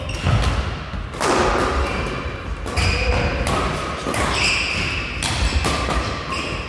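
Badminton rally: rackets strike the shuttlecock with sharp cracks about once every second or so, and sneakers squeak briefly on the court floor between the strokes.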